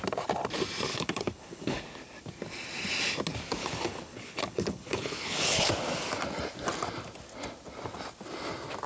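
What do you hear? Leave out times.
Plastic cover of a Volvo S80's cabin-air-filter housing being worked and pressed into place by hand: scattered plastic clicks, knocks and scraping as it is fitted back on.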